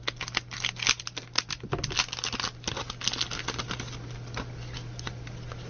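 Foil booster-pack wrapper crinkling and tearing open by hand: a dense run of crackles over the first three seconds, thinning to scattered clicks and rustles as the cards are pulled out and handled.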